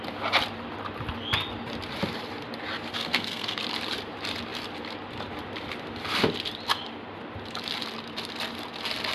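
Plastic packaging wrap crinkling and cardboard rustling as packed parts are handled and pulled from a box, with scattered crackles and a few louder clicks.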